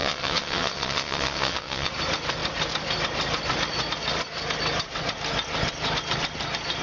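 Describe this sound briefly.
Tractor engine running steadily as it pulls a potato digger through the soil, with a continual clatter from the digger.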